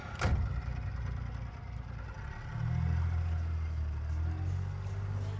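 Outboard motor on a small boat running just after starting, with a single sharp knock about half a second in. About three seconds in it is throttled up and runs louder and steadier.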